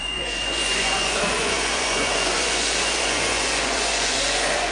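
RC drift cars launching off the start and drifting: electric motors whining and hard drift tyres hissing across the smooth floor, a steady noise with a high tone in the first second or so.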